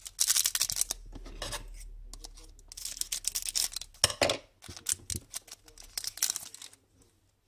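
Foil wrapper of an Upper Deck Black Diamond hockey card pack crinkling and tearing as it is opened, in three bursts of rustling.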